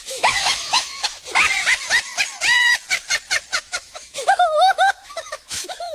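High-pitched laughter and shrieking voices, with a burst of quick, rapid-fire cackling about three seconds in.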